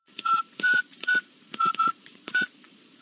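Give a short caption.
Touch-tone keypad beeps of a mobile phone being dialed: about seven short two-note beeps at an uneven pace.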